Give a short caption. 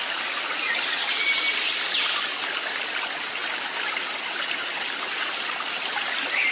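A steady rushing hiss like a flowing stream.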